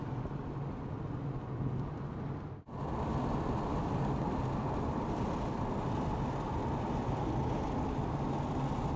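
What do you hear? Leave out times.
Steady road noise inside a moving car: engine and tyre drone.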